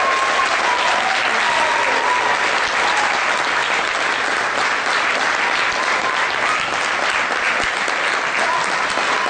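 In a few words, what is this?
applause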